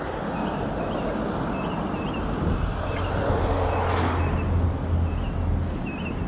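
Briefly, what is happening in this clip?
Road traffic going by on a busy road.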